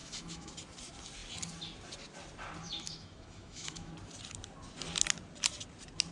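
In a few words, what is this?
wrapper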